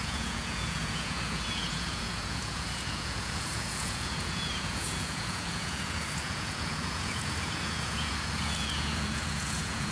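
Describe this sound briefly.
Outdoor park ambience.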